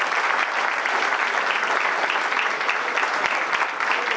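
A crowd applauding, steady hand-clapping throughout.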